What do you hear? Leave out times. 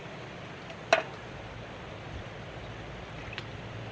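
A handful of light, separate clicks and knocks from a plastic drink bottle and food containers being handled and set down on a metal camp table.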